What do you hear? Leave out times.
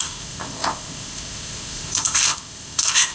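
Light, sharp metallic clicks and clinks of small metal parts or tools being handled, some in quick clusters, over a low hum.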